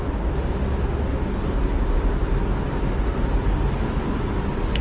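Steady low rumble of background noise, with one sharp click near the end as wire connectors are handled.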